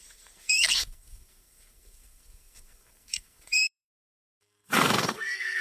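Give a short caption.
A horse whinnying.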